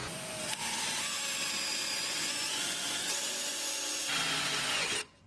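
Power drill running under load, its bit boring a hole through the side of a metal scooter deck: a steady whine for about five seconds that stops suddenly, then a brief second burst near the end.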